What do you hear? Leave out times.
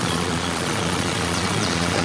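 Outdoor background: a steady low hum with short high chirps now and then.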